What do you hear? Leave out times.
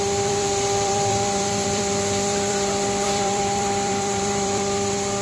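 Steady electric hum of feed-mill machinery running, a constant drone with a few fixed tones over a low noise haze.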